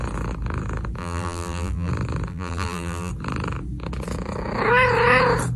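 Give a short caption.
Domestic cat purring steadily while its head is stroked, a sign of contentment.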